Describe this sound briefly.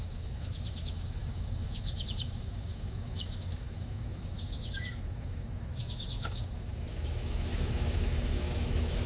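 Outdoor summer ambience of insects: a regular, evenly pulsing high chirp over a continuous high drone.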